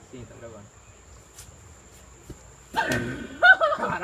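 Young men's voices: faint talk in the first second, then loud talking and laughing break out about three seconds in, over a steady high insect buzz.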